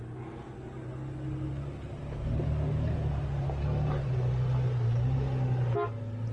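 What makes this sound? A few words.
4x4 engine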